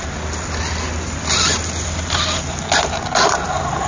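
Kyosho Inferno VE 1:8 electric RC buggy on loose gravel: four short bursts of the tyres scrabbling and throwing stones, in the second half.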